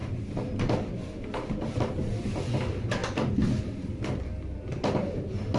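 A heavy clothes iron pushed and slid over cotton fabric on a wooden cutting table, scraping, with several knocks as it is lifted and set down; the loudest thud comes near the end.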